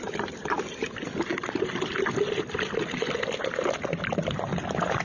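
Water being poured into an animal's burrow in wet ground to flush the animal out, gurgling and splashing, with a gurgle that rises in pitch around the middle.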